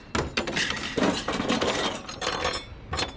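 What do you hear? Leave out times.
Mixed scrap metal being thrown by hand out of a pickup truck bed onto a scrap pile: an irregular, almost continuous run of loud clanks, crashes and clattering metal.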